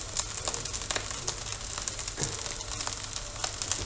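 Fried rice with chicken and egg sizzling in oil in a wok over a gas flame on medium-high heat: a steady, fairly quiet sizzle dotted with fine crackles.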